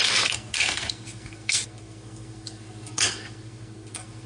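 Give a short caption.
Nespresso Vertuo capsule coffee machine brewing.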